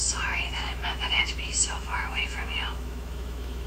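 A faint voice speaking in a whisper-like hush for about three seconds, over a steady low hum.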